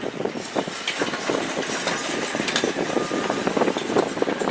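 A car driving, its road and tyre noise heard from inside the cabin, with many irregular small clicks and rattles.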